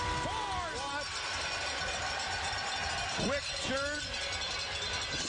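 Arena goal horn sounding a steady chord after a home goal, cutting off about a second in, over a noisy cheering crowd.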